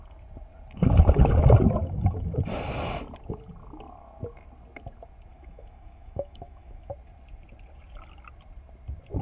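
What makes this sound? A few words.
diver breathing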